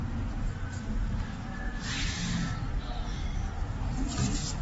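White colored pencil scratching on paper in short strokes, most clearly about two seconds in and again near the end, over a steady low room hum.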